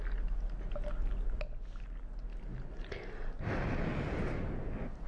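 Chopsticks clicking lightly against a porcelain bowl as a clump of noodles is lifted out, then about a second of breath blowing on the hot noodles.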